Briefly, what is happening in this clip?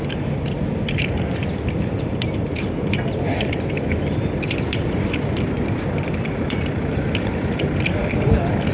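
Balisong (butterfly knife) trainer being flipped.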